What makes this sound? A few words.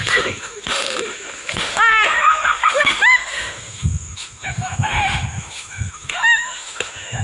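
knocks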